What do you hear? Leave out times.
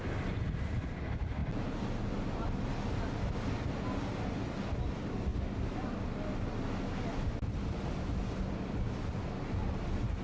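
Wind buffeting the microphone on the deck of a car ferry under way, over the steady rush of sea water along the hull and a low hum from the ship.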